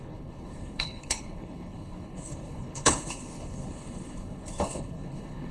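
Spoon clinking against cookware as the cooked stuffed okra is served out: a handful of separate sharp clinks, the loudest about three seconds in.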